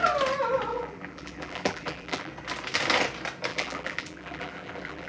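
Plastic package of bacon bits crinkling and crackling as it is handled and opened, irregular and clicky, easing off near the end. A short falling, voice-like tone at the very start.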